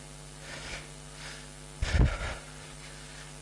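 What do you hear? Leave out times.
Heavy breathing of a man exercising hard, his breaths puffing into a headset microphone.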